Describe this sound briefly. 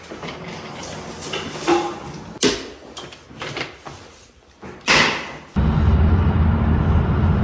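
Scattered sharp clicks and knocks.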